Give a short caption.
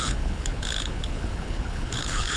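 Fishing reel worked under load with a fish on the line.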